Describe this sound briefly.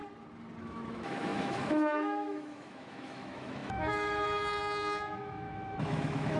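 Air horns of GE U18C/U20C diesel locomotives (Indonesian CC 201 and CC 203 classes) sounding a string of blasts, each a chord of several steady tones, with abrupt changes from one blast to the next. Train running noise fills some of the gaps between blasts.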